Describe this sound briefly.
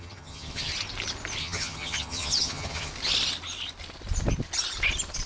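A flock of common starlings crowded on a bird table.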